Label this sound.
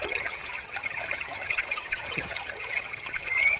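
white-rumped shama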